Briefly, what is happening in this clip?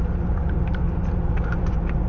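Steady low hum of a car idling, heard inside the cabin, with faint scattered clicks of chewing.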